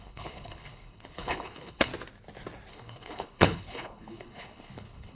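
Muay thai strikes landing on a gloved, shin-guarded opponent: three thuds, the loudest a little under three and a half seconds in, as a roundhouse kick lands.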